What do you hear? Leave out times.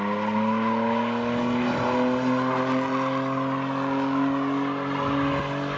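BMW E30 sedan drifting, its engine held at high revs while the rear tyres squeal and skid on the tarmac.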